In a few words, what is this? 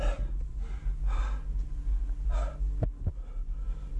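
breathing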